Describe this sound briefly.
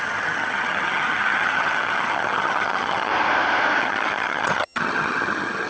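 An approaching inland tanker ship making a steady rushing noise that slowly grows louder.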